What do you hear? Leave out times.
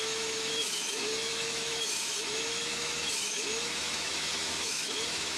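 Table saw running and crosscutting a hardwood strip into angled segments on a sledge jig.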